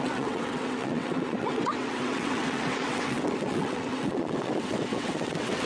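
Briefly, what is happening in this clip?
Small waves washing on the shore with wind buffeting the microphone and indistinct voices.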